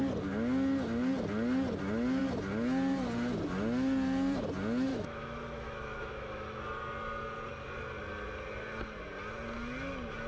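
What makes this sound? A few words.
snowmobile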